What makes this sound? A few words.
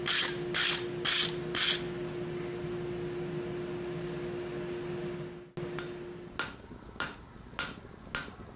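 hammer on anvil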